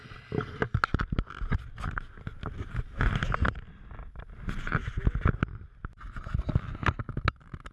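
Water sloshing and slapping against a plastic kayak hull, with many irregular knocks and splashes.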